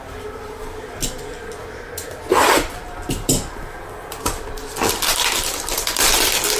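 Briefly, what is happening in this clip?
A cardboard trading-card hanger box being handled and opened, and the cellophane wrapper around the card stack crinkled and torn.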